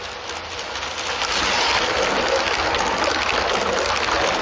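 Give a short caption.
Motorised LEGO trains running on plastic LEGO track.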